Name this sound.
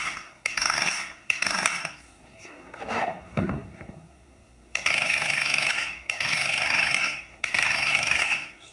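doorbell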